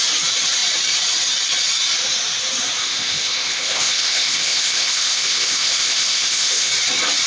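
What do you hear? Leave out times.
Oxy-fuel cutting torch hissing steadily as its flame and oxygen jet cut through a thick flat steel spring leaf.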